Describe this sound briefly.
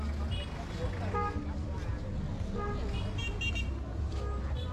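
Busy street-market ambience: many people talking, with car traffic and repeated short, high-pitched horn toots, some in quick runs of several beeps, under a steady low rumble.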